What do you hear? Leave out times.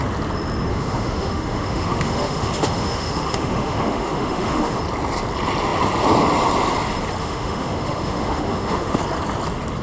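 Sea surf washing against a rock ledge: a steady wash of water with several louder surges as waves break.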